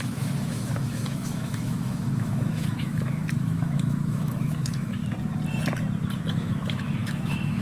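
Eating sounds of grilled fish and sticky rice being chewed: scattered lip smacks and mouth clicks, a few sharper ones, over a steady low hum.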